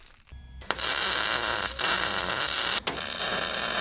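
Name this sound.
welder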